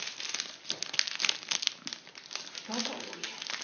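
Foil wrapper of a Pokémon trading card booster pack crinkling in the fingers as it is worked open: a quick, uneven run of small sharp crackles.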